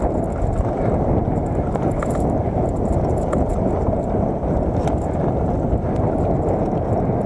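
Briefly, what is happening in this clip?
Mountain bike descending a dirt singletrack, heard through an action camera's microphone: a steady, loud, rough rumble of wind and tyres on the trail, with scattered rattles and knocks from the bike.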